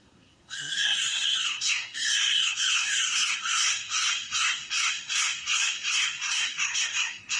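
A bird calling loudly: a short held call begins just under a second in, then turns into a fast run of falling notes, about two or three a second, that stops right at the end.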